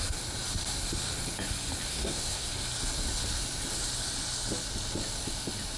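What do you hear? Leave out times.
Sliced leeks sizzling steadily in hot oil in a clay pot, with faint scattered ticks of chopsticks stirring against the pot.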